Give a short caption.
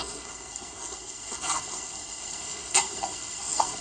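Claws of a French bulldog clicking and scraping on a metal grooming table as it is set down and stands.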